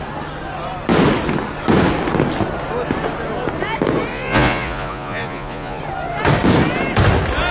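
Fireworks going off: about seven sharp bangs at uneven intervals, each with an echoing tail, and three in quick succession near the end.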